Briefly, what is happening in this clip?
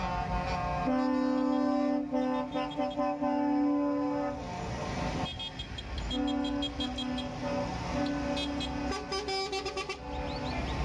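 Vehicle horns honking from decorated trucks and tractors driving past one after another, with several long held blasts and quicker short toots in between, over the sound of the passing vehicles.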